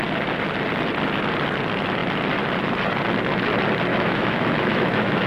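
Drag-racing funny car engines running steadily at the starting line as the cars stage, a loud, continuous engine noise with no sharp revs or launch.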